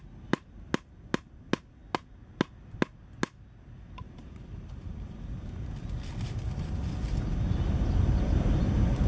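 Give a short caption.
A wooden stake being pounded into packed dirt with a stick.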